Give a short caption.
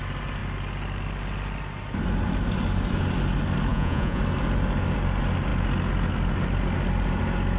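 25 hp Kubota compact tractor's diesel engine running under load, driving a 72-inch three-point-hitch snow blower that is throwing snow; the sound grows steadily louder as it approaches.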